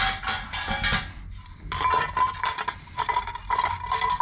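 Galvanised steel socket back box scraping and clattering against brick as it is pushed into a chopped-out recess in the wall. After a short pause it goes on in quick scraping strokes, with the metal box giving a faint ringing tone.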